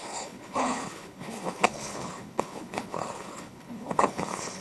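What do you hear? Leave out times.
Snoring and snuffly, wheezy breathing in sleep.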